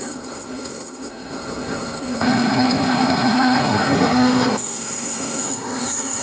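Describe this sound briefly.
Metal lathe running while machining brass stock, with a twist drill boring into the brass. It gives a steady motor hum under a wavering high whine, and the sound shifts abruptly several times where the machining steps are cut together.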